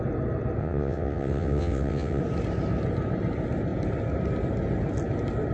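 A steady low rumble with a faint steady hum over it.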